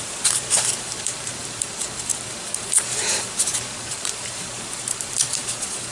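Hands handling die-cut cardstock flower pieces: faint, scattered paper rustles and light taps, with a few sharper ticks, about three seconds in and again past five seconds. A low steady hum sits underneath.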